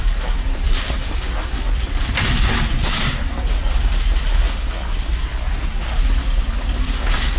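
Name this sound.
shopping cart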